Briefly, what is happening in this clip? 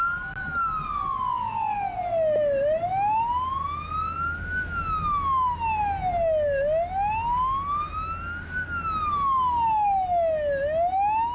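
Fire-brigade vehicle siren cycling through its modes.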